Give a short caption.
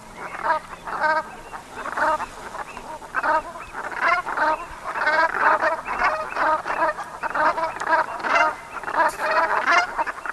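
A flock of brent geese calling.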